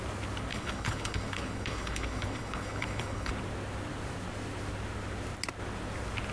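Computer keyboard typing: a quick run of light, irregular key clicks, then a single sharper click about five seconds in, over a steady low hum.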